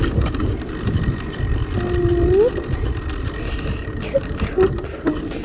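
Bicycle-mounted action camera rumbling and rattling as the bike rolls over brick paving. About halfway through there is a short tone that holds and then rises.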